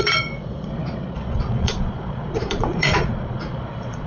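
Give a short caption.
A metal fork and knife clinking against a plate as food is cut and scooped.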